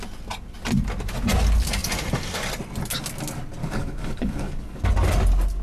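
Old RV three-way refrigerator being pulled out of its wooden cabinet: its metal body knocks and scrapes against the cabinet, with a sharp knock about a second in and dull thumps as it shifts.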